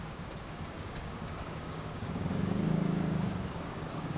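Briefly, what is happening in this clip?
Road traffic on a city street, a steady wash of passing vehicles.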